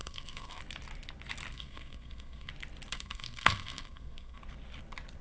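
Cookie packet wrapper crinkling and crackling as it is torn open and a cookie is taken out, with one sharper crackle about three and a half seconds in; the handling falls quieter for the last two seconds.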